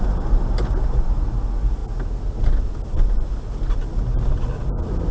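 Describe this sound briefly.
Toyota Land Cruiser 120 driving at low city speed: a steady low rumble of engine and tyres on the road.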